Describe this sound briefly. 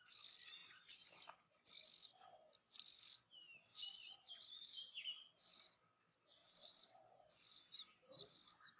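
Oriental magpie-robin nestlings begging at the nest: short, high, evenly spaced calls.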